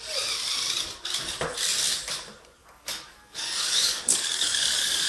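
Electric motor and gears of a radio-controlled off-road truck whirring as it drives and climbs over floor cushions, stopping briefly about two and a half seconds in, then running again.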